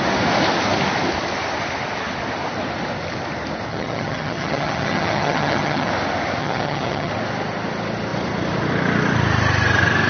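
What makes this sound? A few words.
ocean waves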